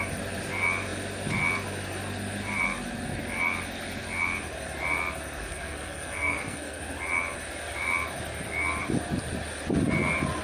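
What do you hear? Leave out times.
Frogs calling from flooded rice paddies.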